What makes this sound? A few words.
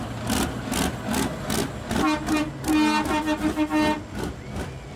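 truck horn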